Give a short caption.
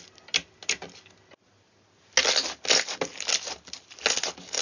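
Slime being pressed, poked and squished by hand, giving runs of sharp crackling pops and clicks as air pockets in it burst. It comes in several short segments that cut off and change abruptly.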